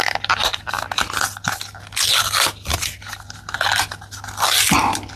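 Small cardboard product box being torn open by hand: a run of short, irregular rips and crackles, the packaging stuck fast around the blush compact inside.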